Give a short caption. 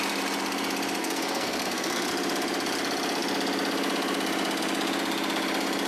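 Pullmax-style reciprocating power hammer running steadily, its motor-driven upper die reciprocating rapidly.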